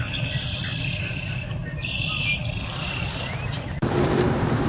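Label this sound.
songbird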